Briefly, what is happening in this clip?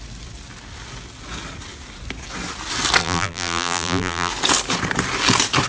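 Hands kneading, stretching and squeezing slime: dense crackling, popping and squelching clicks.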